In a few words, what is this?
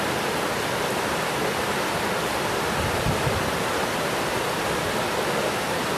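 river rapids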